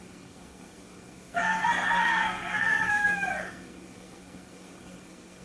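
A rooster crows once, a call of about two seconds starting one and a half seconds in, with its pitch dropping at the end. A faint steady low hum runs underneath.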